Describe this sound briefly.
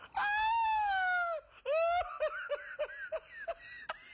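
A man laughing hard.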